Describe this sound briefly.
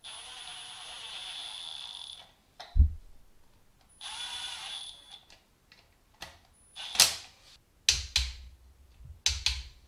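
Milwaukee M12 Fuel cordless tool whirring in three short runs, snugging down the thermostat housing bolts.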